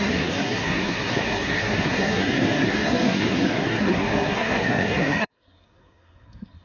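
Freight train hauled by an ET42 electric locomotive rolling past, a loud steady rumble of wheels on rail that cuts off suddenly about five and a half seconds in. Faint bird chirps follow.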